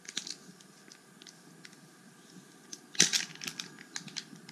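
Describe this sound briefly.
Irregular clicks and crackles of a plastic Kinder Joy egg and its wrapping being handled and pried apart by small hands.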